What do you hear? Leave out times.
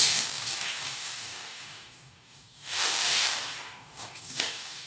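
A soap-soaked new sponge being squeezed and kneaded by hand in a basin of sudsy water, with wet squishing and the crackle of foam. It gives two louder wet squelches as water is pressed out.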